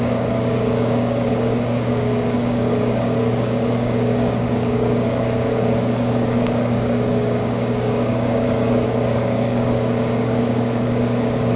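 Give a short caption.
A steady low drone of several held tones, unchanging in pitch and level.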